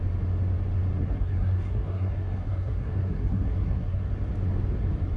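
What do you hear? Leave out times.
Steady low drone of a car driving at highway speed, heard from inside the cabin.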